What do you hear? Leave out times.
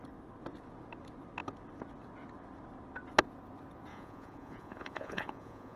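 Scattered sharp metallic clicks and clinks of hand tools and hardware against engine parts, a dozen or so, over a steady low hum.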